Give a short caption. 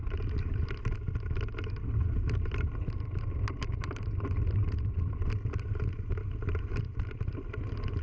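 Mountain bike ride over a rough grassy dirt track: a steady rumble of wind and rolling on the microphone, with many small clicks and rattles from bumps in the ground.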